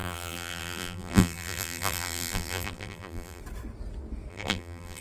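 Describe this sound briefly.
A person breathing close to the microphone, with a few sharp clicks and knocks.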